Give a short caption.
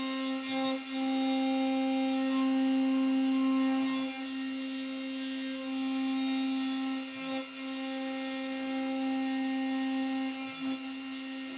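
CNC spindle whining at a steady pitch as a straight flank cutter mills a Delrin (acetal) gear blank.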